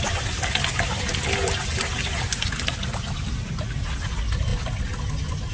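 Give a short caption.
Water trickling and running, with scattered light ticks and a steady low rumble underneath.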